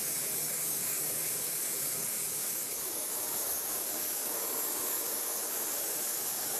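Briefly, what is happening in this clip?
Dry ice blasting gun blasting a car's wheel well: a loud, steady hiss of compressed air and dry ice pellets, run at a raised pressure and a larger pellet size.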